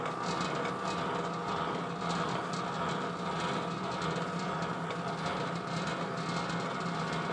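Bowl-lift handwheel of a Hobart H600 mixer being cranked to raise the bowl, a run of small irregular clicks and scraping from the lift mechanism over a steady background hum.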